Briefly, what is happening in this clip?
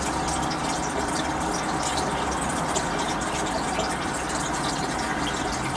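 Running water, a steady even rush that goes on unbroken.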